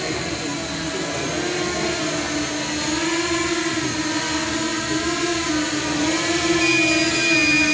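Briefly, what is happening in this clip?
Small racing quadcopter's motors and propellers whirring, the pitch wavering as the throttle changes.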